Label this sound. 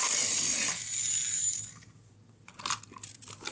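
toy train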